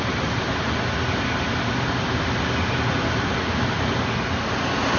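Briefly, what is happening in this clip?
Steady low hum of urban background noise at a bus terminal at night.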